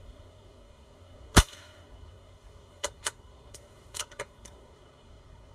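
A single shot from a .22 bolt-action rifle about one and a half seconds in, followed a second and a half later by about six quick metallic clicks as the bolt is worked.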